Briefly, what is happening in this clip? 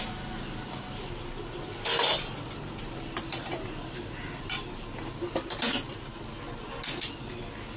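A ladle stirring a thick fish curry in a metal kadai, with scattered clinks and scrapes against the pan.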